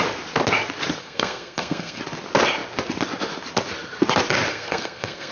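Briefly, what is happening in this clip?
Kicks and strikes landing on boxing gloves, shin guards and bodies during Muay Thai sparring: a dozen or so sharp smacks at irregular intervals, with bare feet shuffling on the mat between them.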